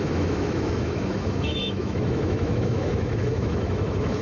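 Floodwater of a swollen river rushing in a loud, steady roar. A brief high horn toot sounds about one and a half seconds in.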